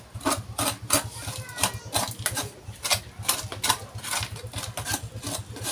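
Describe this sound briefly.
A small flat metal tool scraping and pressing potting soil around a coconut in a plastic pot: a quick series of gritty scratches and clicks, over a steady low hum.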